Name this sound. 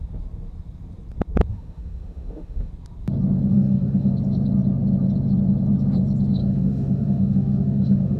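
drone music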